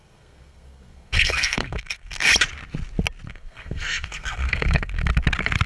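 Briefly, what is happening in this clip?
Fabric rustling and scraping right against the camera's microphone, with many sharp clicks.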